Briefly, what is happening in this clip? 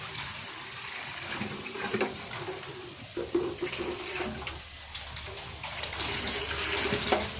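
Water running and splashing onto a wet concrete stall floor, a steady rush with small irregular splashes and knocks.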